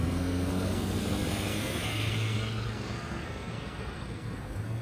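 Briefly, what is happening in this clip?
Road traffic: car, SUV and minibus engines running and passing, with tyre noise.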